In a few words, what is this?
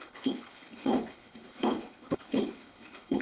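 fork and bowl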